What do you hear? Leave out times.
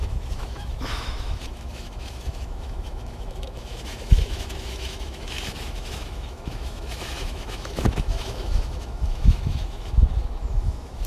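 Low wind rumble on the microphone with scattered knocks, rubbing and a sharp click from handling, as a paper towel is worked around an outboard engine's open spark plug hole.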